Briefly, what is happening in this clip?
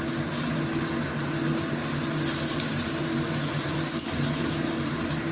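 A running electric motor's steady hum and hiss.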